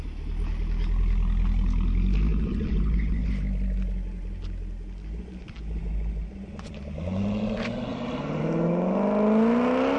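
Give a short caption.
Jaguar XKR's supercharged 5.0-litre V8 through a Spires Stage 3 active exhaust, idling steadily.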